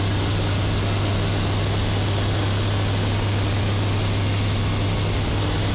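Eurofox microlight's engine and propeller running steadily at climb power, a constant low drone heard in the cockpit through the headset intercom.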